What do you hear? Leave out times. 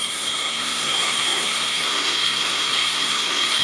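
Sawmill band saw running and cutting wooden planks: a loud, steady high whine over a hiss.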